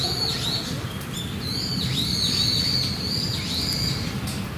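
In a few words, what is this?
animal chirps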